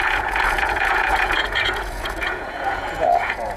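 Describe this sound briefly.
Continuous rattling and road noise of a ride, picked up by an action camera, with scattered sharp clicks and knocks.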